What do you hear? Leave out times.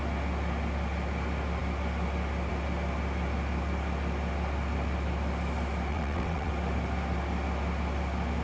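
Diesel railcar (Hitachinaka Seaside Railway MiKi 300) idling at a standstill.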